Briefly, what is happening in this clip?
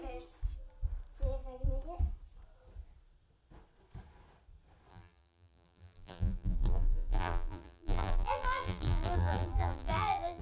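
Clusters of thumps from a child moving and landing on a gymnastics floor mat, with short bursts of her wordless vocalizing.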